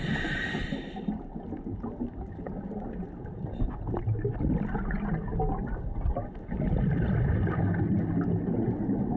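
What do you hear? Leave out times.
Scuba diver breathing through a regulator underwater.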